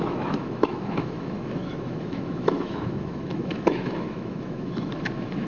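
Tennis serve and rally on an indoor hard court: sharp knocks of the ball off racquets and court, about six, one to two seconds apart, over a low steady murmur from the arena.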